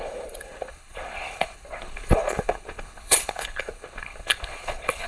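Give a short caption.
Close-miked eating sounds: wet chewing and lip-smacking as fufu, ogbono soup and smoked fish are eaten by hand.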